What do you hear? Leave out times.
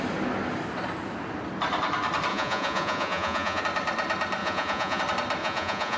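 Hydraulic breaker on a Caterpillar 420E backhoe loader pounding rapidly on street pavement.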